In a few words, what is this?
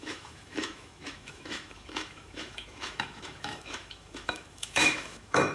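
crispy pork skin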